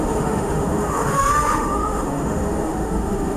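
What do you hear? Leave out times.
Steady low rumble with no clear rhythm.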